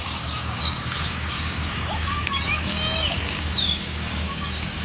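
Outdoor ambience with several birds calling in short chirps and whistles, over a steady high hiss and a low rumble.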